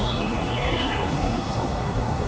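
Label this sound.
bird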